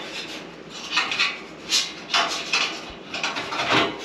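Steel legs and frame of a two-burner gas stove clanking and scraping as they are handled and fitted together: a string of short metal knocks and rattles, the sharpest about two and a half and four seconds in.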